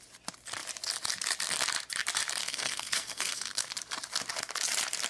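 Foil wrapper of a Donruss Optic card pack being torn open and crinkled by hand: a dense, loud crackling that starts a moment in and goes on without a break.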